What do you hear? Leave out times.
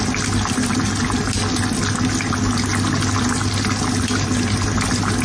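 Thick tomato-sauce pork menudo simmering in a frying pan.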